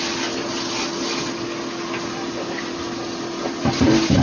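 Flour being pushed through a fine wire-mesh sieve with a spatula, giving a soft, steady scraping and rasping. About four seconds in there are a few louder knocks.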